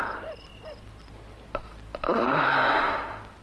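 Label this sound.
cricket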